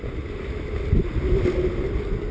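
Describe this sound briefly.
Wind rushing over a body-worn action camera's microphone while skiing downhill, a steady low rush without speech.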